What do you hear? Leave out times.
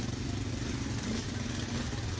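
ATV (quad bike) engine running steadily as the machine rides along a rough trail, a loud low rumble heard close up from on board the quad.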